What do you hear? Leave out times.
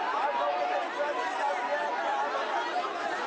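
Crowd of protesters, many voices talking over one another in a dense, steady babble, with no single voice standing out.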